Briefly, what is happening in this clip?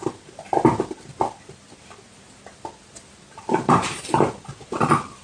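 Dog chewing a bone.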